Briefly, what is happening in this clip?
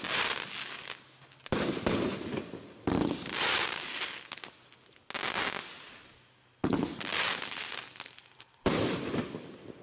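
Black Cat consumer fireworks going off.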